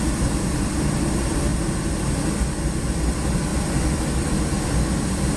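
Hot-air balloon's propane burner firing in one long, steady burn, heating the envelope to climb.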